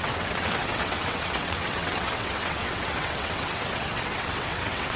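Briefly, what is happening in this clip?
Steady rain falling on a wet street and foliage: an even hiss of many small drops, with no let-up.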